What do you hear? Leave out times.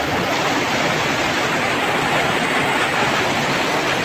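Steady downpour of rain falling on leafy trees, an even, unbroken hiss.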